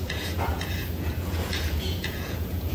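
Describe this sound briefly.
Spoon and chopsticks clicking and scraping against a ceramic plate while eating, in scattered light clinks.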